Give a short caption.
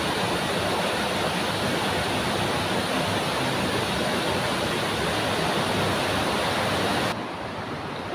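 Steady rushing of a shallow stream running over a concrete channel.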